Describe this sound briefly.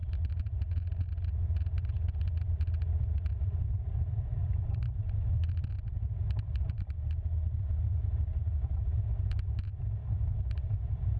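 Polaris 570 EPS ATV riding steadily at trail speed on a gravel road: the single-cylinder engine runs at an even pace with tyre rumble underneath and frequent small clicks and knocks.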